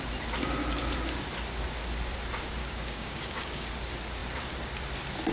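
A few faint ticks from the fly-tying thread and bobbin being handled while wraps are put on at the fly's head, over a low steady room hum.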